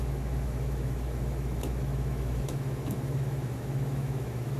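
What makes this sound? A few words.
hum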